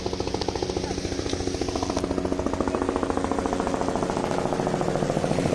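Helicopter flying low overhead, its main rotor making a rapid, even chop over the turbine's steady tone, growing louder as it comes closer.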